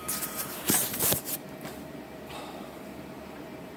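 Rustling and handling noise from the recording phone being moved, with two sharp knocks about a second in, over a faint steady electrical hum.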